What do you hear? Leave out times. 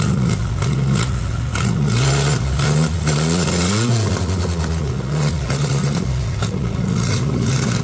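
Opel truck engine idling steadily.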